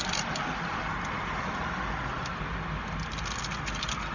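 Steady low rumble heard inside a car, with scattered soft clicks of chewing and mouth sounds from eating a Twinkie, clustered near the start and again about three seconds in.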